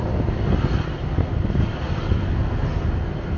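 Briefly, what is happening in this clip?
A motorcycle riding along a city street: its engine running steadily under wind buffeting the microphone, with surrounding traffic.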